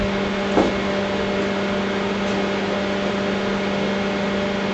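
Steady electrical hum from an arc welding machine left on at idle after the arc is broken. A faint knock comes about half a second in.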